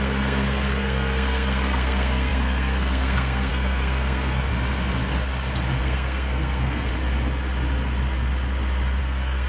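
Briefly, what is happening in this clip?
A vehicle engine running steadily with a deep, even hum.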